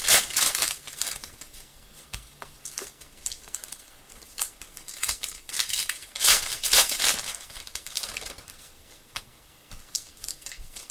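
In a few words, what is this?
card pack wrapper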